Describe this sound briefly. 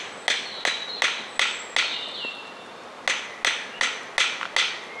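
Sharp wooden knocks of a baton striking a blade driven into a linden wood billet on a chopping block, splitting the spoon blank.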